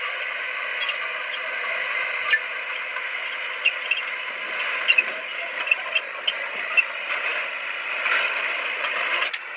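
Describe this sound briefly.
Bulldozer's diesel engine running steadily.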